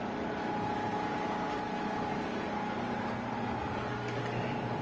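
Motorboat under way, its engine running steadily, heard from inside the enclosed cabin.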